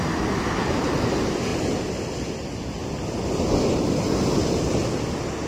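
Sea waves breaking and washing up a sandy beach in continuous surf, one surge rising again about four seconds in, with wind buffeting the microphone.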